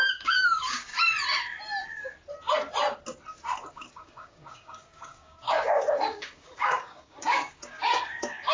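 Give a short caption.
Dogs barking and yipping in many quick short calls.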